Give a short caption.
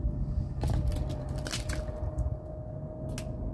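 Scattered sharp snaps and cracks.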